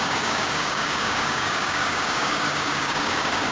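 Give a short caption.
Steady rushing, water-like hiss from running ice-making plant equipment.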